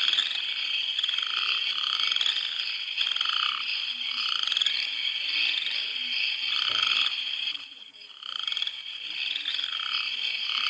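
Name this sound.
frogs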